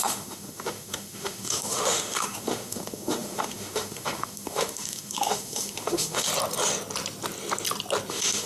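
Close-miked chewing and wet mouth sounds of a person eating rice and curry, in irregular smacks and clicks, with fingers mixing rice and gravy on a metal plate.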